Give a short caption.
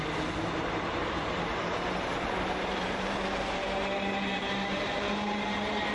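Two coupled Class 321 electric multiple units pulling away from a station stop.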